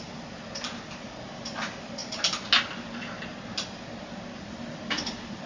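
Irregular clicks of a computer mouse and keyboard keys, unevenly spaced and sometimes in quick pairs, over a low steady hum.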